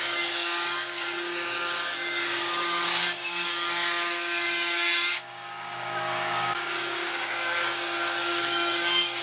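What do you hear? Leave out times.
A spindle moulder cutting a profile along the edge of a hardwood board as a wheeled power feeder pushes it through.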